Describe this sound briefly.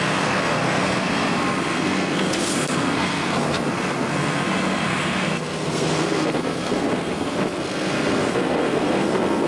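Wind buffeting the camcorder microphone with a steady rushing noise, over a constant low hum.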